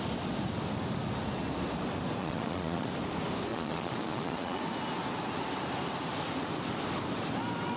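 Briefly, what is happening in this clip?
Recorded surf: a steady wash of breaking sea waves.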